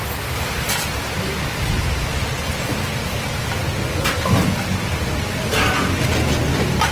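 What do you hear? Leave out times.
Chapli kebabs frying in a wide, flat pan of hot fat: a steady sizzling hiss. A few short, sharp clinks of a metal slotted spoon against steel pans and bowls sound over it.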